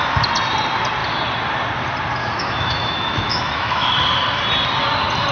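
Indoor volleyball rally: the ball being struck now and then over the steady din of a large, echoing sports hall full of other games and voices, with sneakers squeaking on the court.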